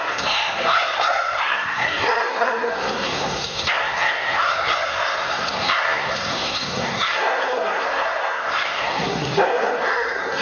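Several dogs barking in play, short high barks coming one after another almost without a break.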